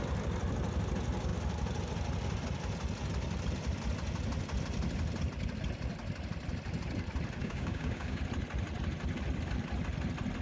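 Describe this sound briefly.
Single-cylinder diesel engine of a công nông three-wheeled dump truck running with a fast, even chugging.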